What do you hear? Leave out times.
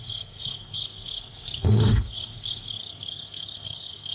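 Young male lion roaring: one long moaning call that falls in pitch.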